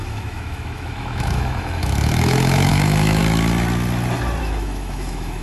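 Diesel engines of two Mahindra tractors working under heavy load to pull a bogged tractor and loaded trolley out of mud. One engine revs up about two seconds in, holds high and louder for a couple of seconds, then eases back.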